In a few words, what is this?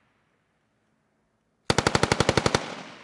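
machine gun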